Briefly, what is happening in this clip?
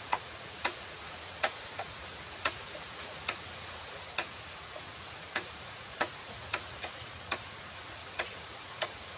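Machete chopping into a green bamboo pole.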